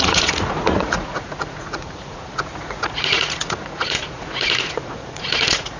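Footsteps crunching on dry ground and brush, short crunches coming roughly once a second after a brief pause about one and a half seconds in.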